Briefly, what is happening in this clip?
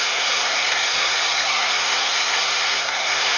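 Steel hand file scraping back and forth along a knife blade clamped in a filing jig, in quick repeated strokes.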